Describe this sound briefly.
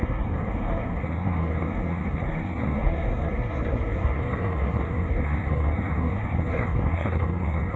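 John Deere 318 garden tractor's two-cylinder Onan engine running steadily as the tractor drives and turns, with a faint wavering whine above it.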